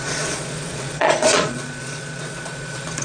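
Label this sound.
crockery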